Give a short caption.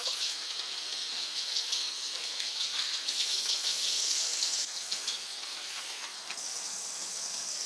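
A chorus of insects singing: a high, finely pulsing buzz that swells and fades in long stretches.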